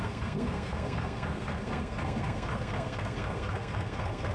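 Narrowboat diesel engine running with a steady low rumble inside a canal tunnel.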